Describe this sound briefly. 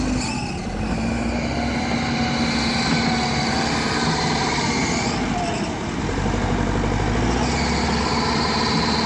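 JCB 3DX backhoe loader's diesel engine running hard as the front loader works, its revs rising and falling, with a higher whine that follows the revs.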